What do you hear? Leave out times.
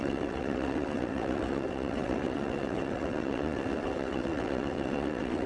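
Class 20 diesel-electric locomotive's English Electric eight-cylinder turbocharged diesel engine idling at a standstill: a steady drone with a constant high whistle over it.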